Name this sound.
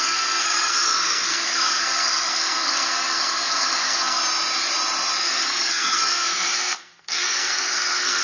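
power tool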